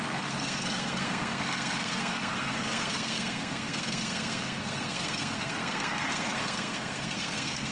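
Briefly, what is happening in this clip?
Green Line Routemaster double-decker bus heard from inside, its diesel engine running steadily at road speed with a constant low drone, road noise, and the body and windows rattling.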